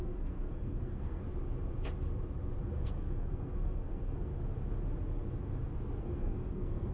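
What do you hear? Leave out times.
Steady low rumble of a Boeing 777-300ER cruising, heard inside the cabin's lavatory.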